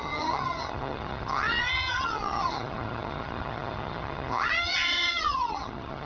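Domestic cat yowling at another cat in a face-off: a short call at the start, then two long wavering yowls, each rising and then falling in pitch, the warning calls of a tense cat standoff.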